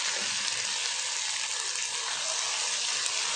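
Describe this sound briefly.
Sliced onions and ginger-garlic paste frying in hot ghee in a wok: a steady sizzle while they are stirred with a spatula.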